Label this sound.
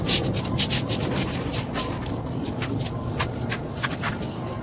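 floor brushing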